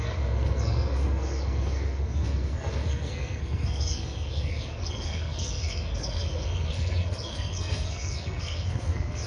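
Many small birds chirping in the trees, short quick calls overlapping throughout, over a steady low rumble.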